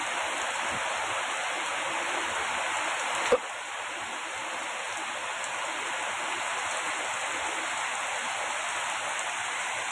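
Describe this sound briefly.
Heavy downpour of rain falling on a paved lane, a steady, even hiss of pouring water.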